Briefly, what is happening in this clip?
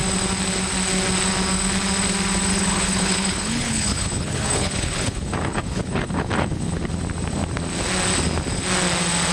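DJI Flame Wheel F550 hexacopter's electric motors and 10-inch propellers humming steadily in flight. The hum is picked up by the GoPro on board.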